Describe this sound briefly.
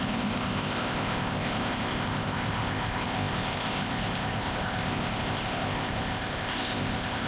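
Two John Deere farm tractors hitched in tandem, their engines running steadily under heavy load as they drag a weight-transfer pulling sled.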